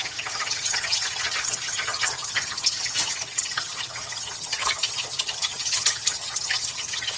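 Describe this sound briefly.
An egg frying in hot oil in a frying pan: steady sizzling and crackling.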